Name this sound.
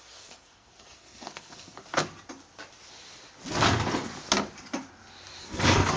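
snowmobile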